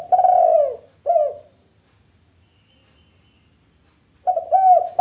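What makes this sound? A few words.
dove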